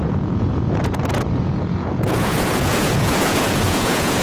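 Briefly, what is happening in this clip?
Strong wind rushing over a phone microphone on a moving motorbike.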